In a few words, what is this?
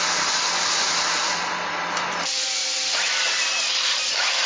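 boring mill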